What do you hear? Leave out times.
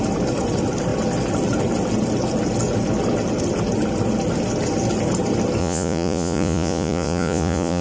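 Thick red stew bubbling steadily at the boil in a stainless steel pot.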